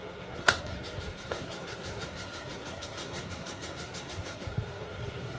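Hand-held metal grater scraping a peeled green vegetable into a steel bowl: a quick, even rasp of about five strokes a second, with one sharp knock near the start.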